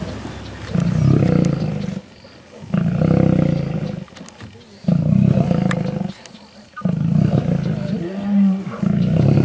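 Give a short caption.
Male lions growling and roaring in a fight, a long run of short, harsh, loud calls with brief breaks between them.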